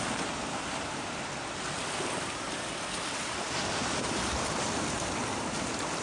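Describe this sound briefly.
Sea waves washing onto the beach in slow surges, with wind rumbling on the microphone.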